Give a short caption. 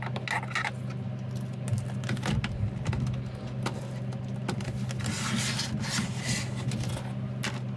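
Clicks, knocks and scrapes of a plastic cassette boombox being handled and set down, over a steady low hum.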